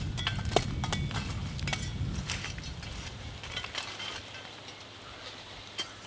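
Charcoal grill with a hand-turned rotating spit wheel: scattered sharp clicks and clinks over a low rumble that fades out about two seconds in.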